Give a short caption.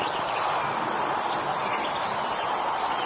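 Summer insect chorus: crickets trilling steadily in a dense high-pitched chorus. Scattered bird calls come through all along.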